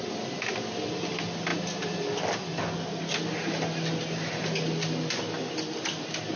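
Sped-up workshop audio: a steady machine-like hum with scattered sharp clicks and clinks from hand tools being handled at a steel tool chest.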